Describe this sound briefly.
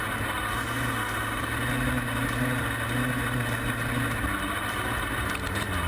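Yamaha Banshee quad's twin-cylinder two-stroke engine being ridden.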